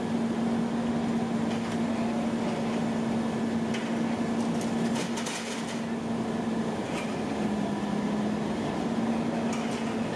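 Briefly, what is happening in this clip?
Fire apparatus diesel engine running steadily with a constant hum.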